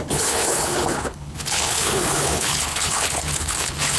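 Packaging being handled by hand: plastic wrap and cardboard rustling and rubbing as a wrapped watch box is lifted out of its outer box. The rustle dips briefly about one and a half seconds in.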